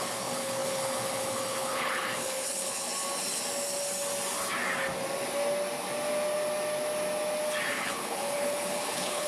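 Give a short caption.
Wet extraction vacuum with a wide upholstery nozzle sucking water and loosened dirt out of a cloth car seat. Its motor gives a steady whine that wavers slightly over a dense hiss of suction.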